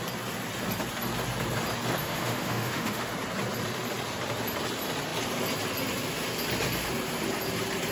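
Wind-up toy train running on a toy layout's metal track: a steady, even running noise of the clockwork motor and wheels that doesn't let up.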